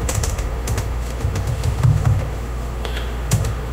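Typing on a laptop keyboard: an irregular run of soft key clicks as a terminal command is entered.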